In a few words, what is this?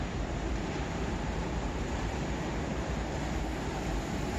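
go-kart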